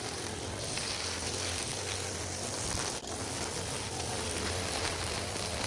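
Gas string trimmer running steadily at working speed, its line cutting grass and weeds. The sound dips briefly just before three seconds in.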